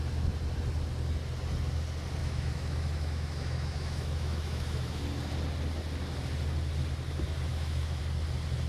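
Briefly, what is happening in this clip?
Boat engine running at a steady cruising speed, a constant low hum, with wind and water rushing past the hull.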